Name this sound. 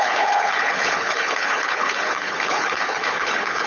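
applause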